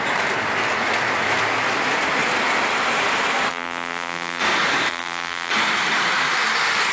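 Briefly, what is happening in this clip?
O-gauge model trains running on three-rail track.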